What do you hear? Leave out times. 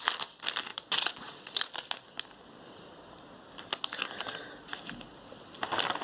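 Plastic candy packets crinkling and rustling as they are handled and shifted about, in irregular bursts with short quiet pauses between them.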